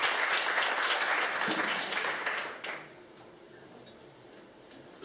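Audience applauding, a dense patter of many hands clapping that dies away about two and a half seconds in, leaving low room noise.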